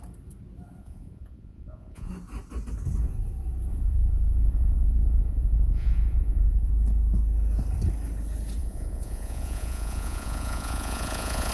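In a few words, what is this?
diesel engine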